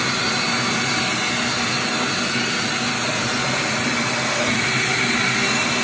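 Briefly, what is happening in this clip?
Wet/dry shop vacuum running steadily on an air conditioner's condensate drain line, sucking water and slime out through a hose fitted to the drain port.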